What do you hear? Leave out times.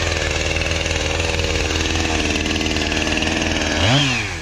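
Gas chainsaw running while bucking a fallen log.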